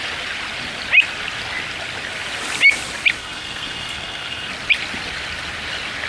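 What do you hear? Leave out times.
Pied avocets calling.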